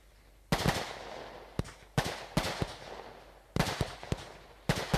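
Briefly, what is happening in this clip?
Lesli Dezemberfest 512-shot, 20 mm fireworks battery firing.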